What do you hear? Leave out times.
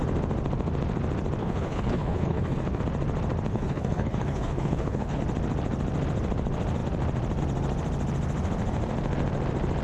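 Small helicopter in flight, heard from a camera mounted outside the cabin: a steady, loud rotor and engine noise with a constant low hum.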